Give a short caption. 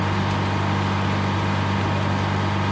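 Supercharged two-stroke Detroit Diesel 4-71 four-cylinder running steadily, driving a Frick sawmill's large circular head saw.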